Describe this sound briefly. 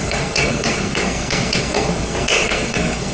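Chalk writing on a blackboard: a run of quick, irregular taps and short scratches as letters and numbers are written, fairly faint.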